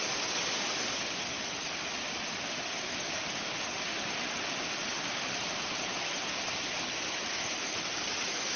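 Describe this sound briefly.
Ocean surf breaking and washing through the shallows.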